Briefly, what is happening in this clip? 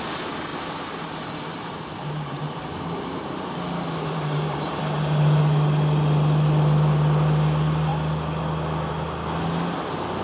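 Road traffic noise: a steady rush of passing vehicles.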